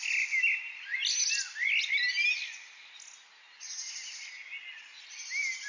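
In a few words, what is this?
bird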